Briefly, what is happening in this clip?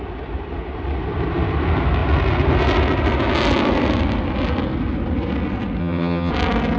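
Fighter jet's engine roaring as it flies past.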